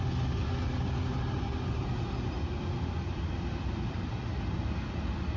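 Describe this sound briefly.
CSX freight train of covered hopper cars running away from the listener, a low steady rumble that slowly fades as it recedes.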